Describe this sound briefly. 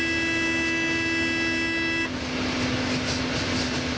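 LDE2100 (060-DA) diesel-electric locomotive under way, its Sulzer diesel engine holding a steady drone over wheel-and-rail rumble.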